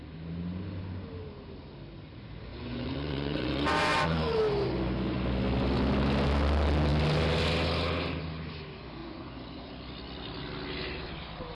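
A truck sounds its horn in one short blast, then its diesel engine passes close by, the rumble swelling to a peak and fading away. A second truck passes more faintly near the end.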